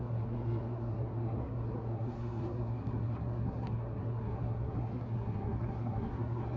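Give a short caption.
Cummins ISC diesel engine of a New Flyer D40LF transit bus running steadily, heard from inside the passenger cabin.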